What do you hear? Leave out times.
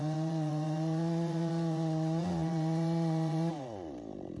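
Stihl 034 Super single-cylinder two-stroke chainsaw, freshly fitted with new piston rings that are being run in.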